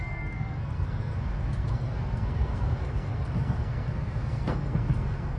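Low, steady rumble of wind buffeting the microphone, with a faint click about four and a half seconds in. Near the end a hiss begins as boiling water starts pouring from an all-metal camping percolator into a glass French press.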